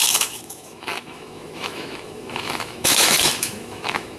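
Crunching of a Doritos tortilla chip being bitten and chewed: two loud crunches, one at the start and one about three seconds in, with quieter crunching between.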